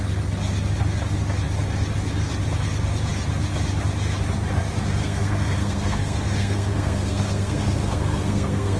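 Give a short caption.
Engine and moulding machinery of a self-propelled automatic brick-making machine running at a steady speed as it lays rows of green bricks: a constant low hum under an even mechanical noise, unchanging throughout.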